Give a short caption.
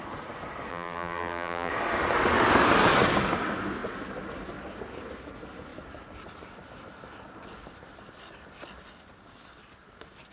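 A motor vehicle passing close by.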